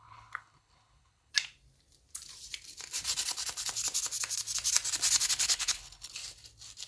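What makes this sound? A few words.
sandpaper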